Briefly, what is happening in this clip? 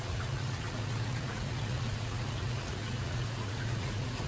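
Heavy rain falling steadily, with a steady low hum underneath. No thunder.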